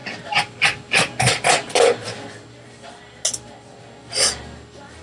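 A serrated knife sawing through the hard rind of a spaghetti squash: a quick run of short cutting strokes, about four or five a second for the first two seconds, then a few scattered strokes.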